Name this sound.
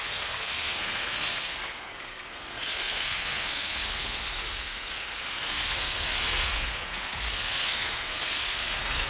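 flare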